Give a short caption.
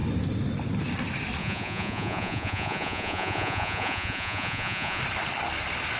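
A water jet from a hose nozzle hitting the buckets of a small Pelton turbine wheel, giving a steady rushing spray.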